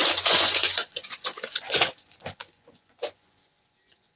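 Foil trading-card pack wrapper crinkling as it is torn open and handled for about the first second, followed by scattered soft clicks and taps of cards being handled up to about two seconds in, with one more tick a little after three seconds.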